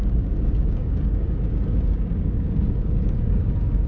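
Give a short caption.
Cabin noise of an Airbus jet airliner on the ground just after landing: a steady deep rumble from the wheels and the air.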